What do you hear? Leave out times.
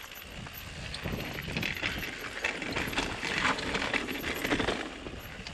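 Full-suspension mountain bike ridden fast down a rough dirt singletrack: tyres rumbling over dirt and roots, with frequent irregular knocks and rattles from the bike on the bumps.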